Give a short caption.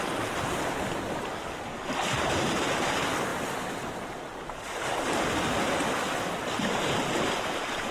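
Lake Superior waves breaking against an old pier: a constant wash of surf.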